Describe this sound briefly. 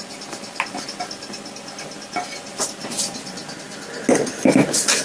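Cooking noises: faint light handling.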